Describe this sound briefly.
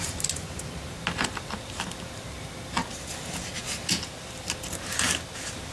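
Scattered small clicks and taps of hands and a small screwdriver working on the parts of an opened MSI GS66 Stealth laptop's underside.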